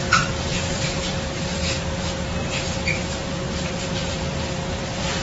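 Dry-erase marker squeaking and scratching faintly on a whiteboard in short strokes.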